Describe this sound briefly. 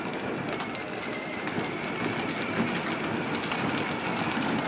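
Battery-powered John Deere Gator ride-on toy driving over asphalt: its electric drive motors whine and its hard plastic wheels rumble on the pavement, getting louder as it comes closer.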